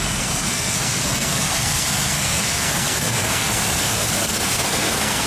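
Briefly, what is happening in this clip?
City buses driving by on a wet road.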